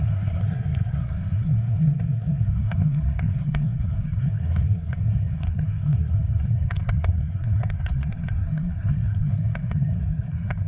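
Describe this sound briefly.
Airbus A320 cockpit during the landing roll: a loud, steady low rumble from the wheels and airframe rolling on the runway, with many short, light rattles and clicks.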